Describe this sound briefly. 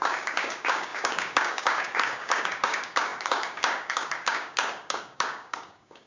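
Audience applauding.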